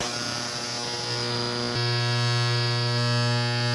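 Ultrasonic parts cleaner running, heard as a steady, nasty buzzing hum with many evenly spaced overtones as its ultrasonic vibration distorts the audio. It steps up slightly in loudness about two seconds in.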